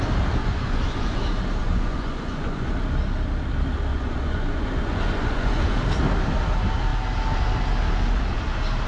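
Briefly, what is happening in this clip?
Steady low rumble of a car driving: road and engine noise.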